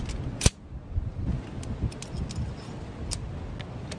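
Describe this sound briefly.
Katana fittings being handled and fitted by hand: scattered sharp clicks and taps of the steel blade tang against the brass guard and collar, with rubbing.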